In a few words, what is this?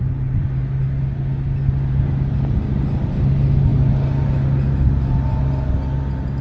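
engine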